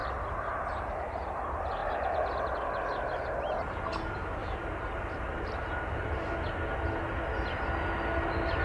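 Airliner jet engines on the runway: a broad rushing roar from a Boeing 757 for the first few seconds, then, about four seconds in, the steady whine of an Airbus A330's turbofans, with several held tones.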